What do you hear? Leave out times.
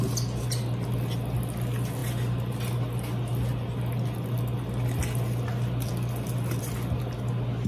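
Occasional light clinks of a wire roasting rack against its roasting pan as a raw turkey is pushed and stuffed on it, over a steady low hum.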